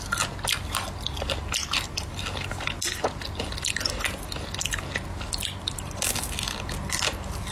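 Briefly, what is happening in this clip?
Biting and chewing a hard-frozen ice cream bar close to the microphone: a long, irregular run of sharp crunches and crackles with chewing in between.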